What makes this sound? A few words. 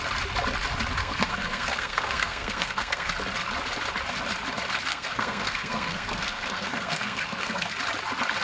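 fountain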